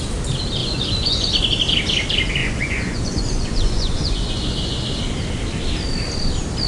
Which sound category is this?
Soundscapes > Nature